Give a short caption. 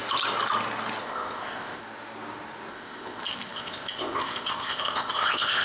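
Makgeolli poured in a thick stream into a small brass bowl and a ceramic cup, the liquid splashing and trickling.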